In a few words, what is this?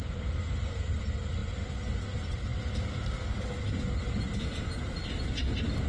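truck engine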